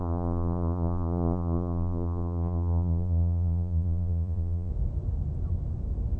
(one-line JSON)
{"title": "frankfurt airport, plane llift off - frankfurt airport, plane lift off", "date": "2009-12-01 10:53:00", "description": "at the airport - a plane starting nearbye in the early afternoon\nsoundmap d - social ambiences and topographic field recordings", "latitude": "50.03", "longitude": "8.55", "altitude": "100", "timezone": "Europe/Berlin"}